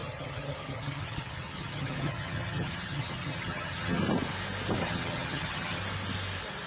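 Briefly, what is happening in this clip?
Construction site ambience. A heavy machine's engine hums steadily at a low pitch through most of the first two-thirds, with scattered knocks and clanks.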